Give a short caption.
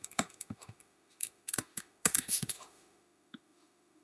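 Typing on a computer keyboard.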